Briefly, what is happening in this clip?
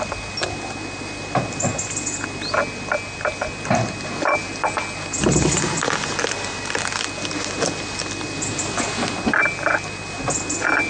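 A cat and a kitten eating from a small glass dish.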